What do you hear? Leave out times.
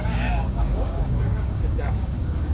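A steady low rumble runs through, with people's voices talking in the background.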